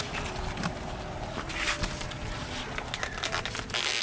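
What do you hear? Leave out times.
Young corn ears being snapped and twisted off their stalks by hand, with the leaves and husks rustling: three bursts of tearing.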